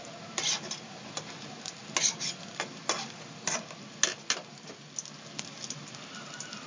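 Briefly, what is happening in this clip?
Lumpia deep-frying in oil in a metal wok, with a steady sizzle. Irregular sharp clicks and scrapes of metal tongs against the wok and the rolls as they are turned.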